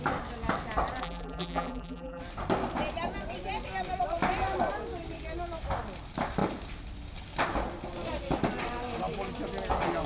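A building burning, with sharp irregular cracks and pops about once a second, under the voices of people talking nearby.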